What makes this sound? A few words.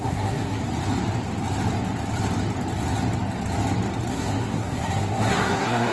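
monster truck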